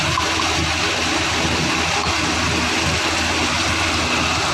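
Vegetables sizzling in sauce in a steel pan, stirred with a plastic slotted spatula, with two light clicks of the spatula, one about half a second in and one about two seconds in.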